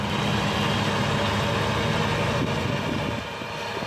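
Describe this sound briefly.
A Türk Traktör TC5070 combine harvester running under load while cutting and threshing wheat.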